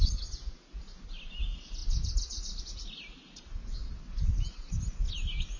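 Several forest songbirds singing, among them a phrase of fast repeated high notes about two seconds in and several short downward-sliding notes, over an irregular low rumble.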